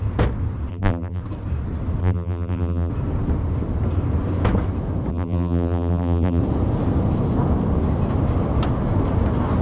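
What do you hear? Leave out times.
Cars crossing a steel truss bridge on its open steel grid deck: a steady low hum, with scattered sharp clicks and clunks.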